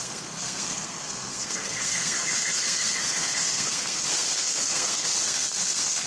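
Forest ambience: a faint, steady high-pitched hiss that swells and fades, with a thin buzzing trill for about two seconds near the middle.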